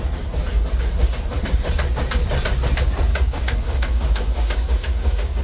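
Disneyland Railroad's steam locomotive No. 4, the Ernest S. Marsh, passing close by, chuffing in a quick even beat of about three strokes a second with steam hiss, starting about one and a half seconds in.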